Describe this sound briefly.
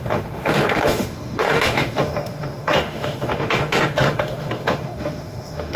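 Plastic mounting knob being screwed tight by hand onto a Vortex floor fan's side arm, with irregular clicks and knocks from the plastic fan housing.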